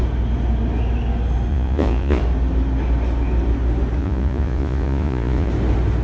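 Stationary electric multiple unit trains of the ET127/E127 type standing at the platform with their onboard equipment running: a steady low hum, with a couple of faint clicks about two seconds in.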